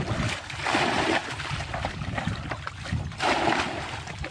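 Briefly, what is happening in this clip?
Muddy ditch water being bailed out with a plastic bucket.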